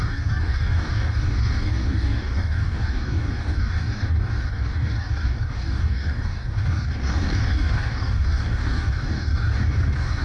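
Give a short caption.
Yamaha Ténéré adventure motorcycle cruising at a steady road speed: a steady engine and road rumble mixed with wind noise on the microphone.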